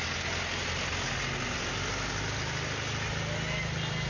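Truck engine running close by as the truck rolls past, its low hum growing louder in the second half. A steady hiss of rain and running water sits underneath.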